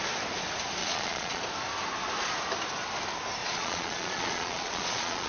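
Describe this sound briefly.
Freight-train boxcars and hopper cars rolling past: a steady rolling noise with the clatter of wheels over the rails. Brief high wheel squeals cut in now and then.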